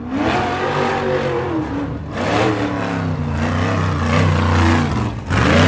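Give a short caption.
Single-seat UFO-chassis Ultra4 race car's engine revving hard in repeated bursts as it climbs a boulder section under load, its pitch climbing and dropping with each stab of throttle.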